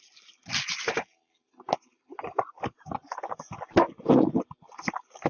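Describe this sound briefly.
Plastic shrink-wrap being torn and crinkled off a sealed trading card box, in irregular crackling bursts.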